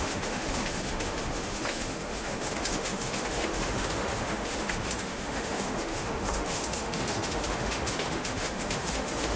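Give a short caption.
Steady rain falling, an even hiss of many drops.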